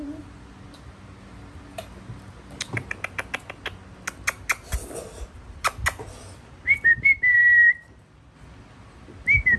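Two short whistles at a steady high pitch, each opening with a quick warble, about two and a half seconds apart in the second half. Before them comes a run of sharp clicks and taps.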